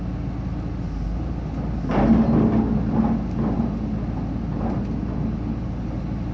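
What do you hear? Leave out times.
Diesel engines of an excavator and a piling rig running under load while they pull a steel pile casing out of the ground.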